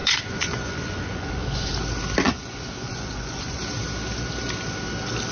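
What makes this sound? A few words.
pouring liquid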